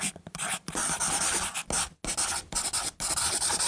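A quick run of irregular scratchy strokes, like a pen scribbling on paper, some short and some longer, with brief gaps between them.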